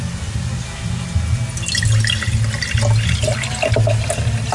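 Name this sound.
liquid pouring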